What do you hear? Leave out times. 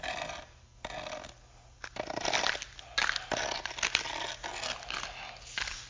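Gauge rake being drawn back and forth through wet self-leveling urethane cement, with spiked shoes stepping in the fresh mortar.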